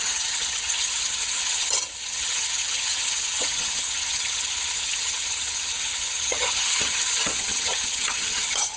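Curry masala paste frying in oil in a metal pot with a steady sizzle as chunks of beef are stirred in. A metal spoon clinks and scrapes against the pot, loudest about one and a half seconds in and again near the end.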